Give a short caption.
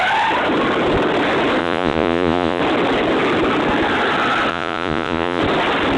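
Mazda RX-8's rotary engine running hard with its tyres skidding through a drift, heard from inside the car as a loud, dense, unbroken wash of noise.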